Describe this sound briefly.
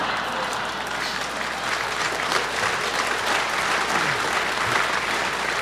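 Audience applauding: steady, dense clapping from a crowd, at an even level throughout.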